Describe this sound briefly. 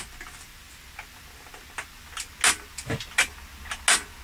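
Irregular clicks and knocks of hard plastic as the red plastic casing of a Philips D8254 radio cassette player and its detachable speaker box are handled and fitted together.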